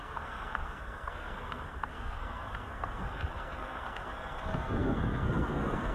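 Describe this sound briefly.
Electric motor of a toy radio-controlled boat whining as it runs on the water.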